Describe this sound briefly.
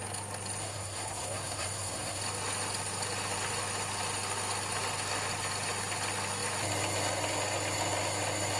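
Electric stainless-steel grinding mill milling mung beans into flour: a low motor hum.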